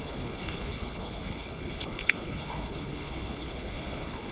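Outdoor railway platform ambience: insects trill steadily in a high, rapidly pulsing tone over a low background hum, with faint bird chirps. A single sharp click stands out about halfway through. The approaching train is not yet audible.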